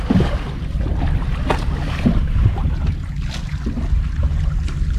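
Small fishing boat's engine running with a steady low rumble, with wind buffeting the microphone and a few sharp knocks.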